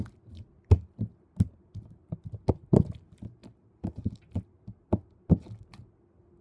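Homemade glitter slime being kneaded and slapped by hand on a tabletop: an irregular string of short, sharp sticky smacks and pops, about two a second.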